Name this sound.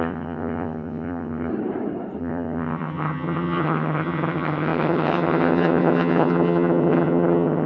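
jet aircraft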